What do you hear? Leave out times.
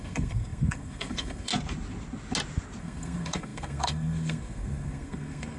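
Scattered sharp metallic clicks and light knocks of a car door's release cable and latch fittings being worked by hand.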